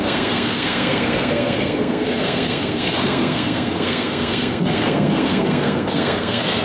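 Paintbrush strokes dragging across the painting surface: a run of scratchy swishes, some louder than others.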